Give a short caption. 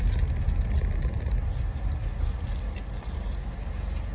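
Steady low rumble of a car's engine and road noise heard from inside the cabin.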